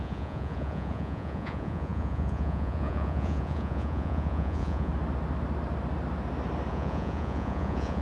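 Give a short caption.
Diesel engine of a GE ES44DC freight locomotive, a GEVO-12 V12, running with a deep steady rumble as the train approaches slowly.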